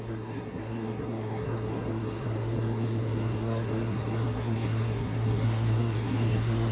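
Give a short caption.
R160 subway train standing at an underground platform, with a steady low hum from its onboard equipment that grows slowly louder.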